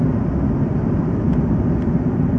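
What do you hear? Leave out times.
Jet airliner cabin noise in flight: the steady low drone of the engines and the air rushing past the fuselage, heard from a window seat, without change throughout.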